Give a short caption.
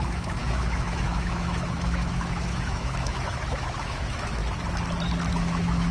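Steady rush of flowing water.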